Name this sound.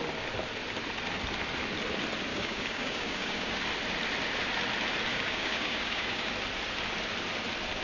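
model train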